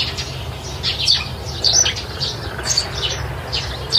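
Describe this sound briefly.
Birds chirping.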